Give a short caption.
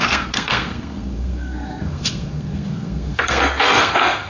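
Hand filing and abrading of a small metal ring.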